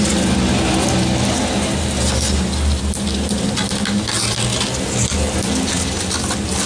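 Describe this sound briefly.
Ribbon being threaded through the eyelets of a chart-paper carry bag and knotted.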